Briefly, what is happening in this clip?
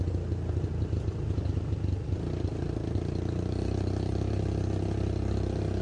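ATV engine running under way.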